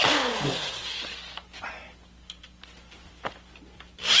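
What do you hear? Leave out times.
Corded electric drill driving wood screws into wooden ramp planks in about seven separate trigger pulls.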